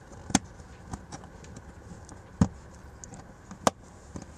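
Sharp plastic clicks and taps as a Tesla Model 3 footwell lamp housing is handled and pressed back into its hard plastic trim panel: three louder clicks among fainter ticks, the loudest near the middle.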